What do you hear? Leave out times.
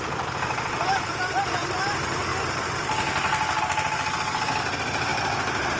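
Single-cylinder diesel engine of a two-wheel power tiller running steadily as it hauls a trolley loaded with straw, with people's voices over it.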